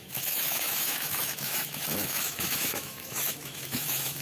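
Plastic packaging bag crinkling and rustling in the hands as a new vegetable chopper is lifted from its cardboard box and unwrapped.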